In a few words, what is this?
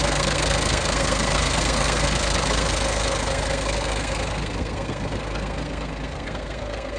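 bus engine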